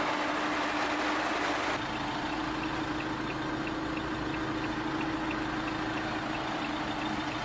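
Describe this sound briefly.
Renault Master van's twin-turbo diesel engine idling with a steady hum.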